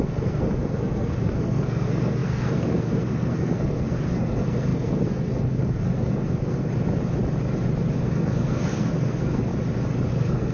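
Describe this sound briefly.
Motorcycle riding along at a steady speed: a steady engine hum under loud wind rush on the microphone.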